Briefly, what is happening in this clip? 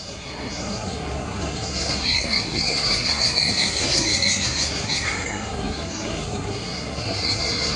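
Birds calling over a steady low rumble.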